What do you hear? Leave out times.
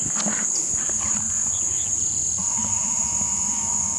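Steady high-pitched drone of insects, such as crickets, in the summer weeds.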